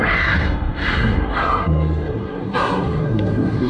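A bird's harsh, cawing calls, about four in quick succession, with a low steady hum coming in about halfway through.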